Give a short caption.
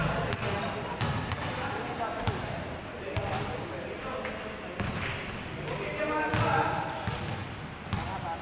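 Basketball game on an indoor court: a ball bouncing, players' voices calling out, and short high squeaks at several points, all echoing in a large hall.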